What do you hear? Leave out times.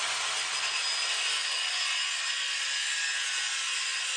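Angle grinder with a cutting wheel spinning up and cutting through a steel screw and the washer welded to a bicycle frame's seat tube.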